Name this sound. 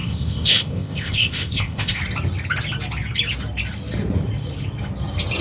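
budgie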